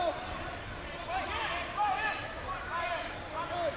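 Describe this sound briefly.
Wrestling shoes squeaking on the mat in many short, rapid chirps as the wrestlers scramble, over the hubbub of voices in a large hall.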